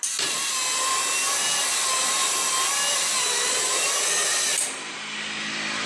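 Electric motor of an automatic flexible blackboard machine driving its toothed timing belt, which rolls the surface over from blackboard to projection screen. It makes a steady whining drone for about four and a half seconds, with a click as it starts and another as it stops.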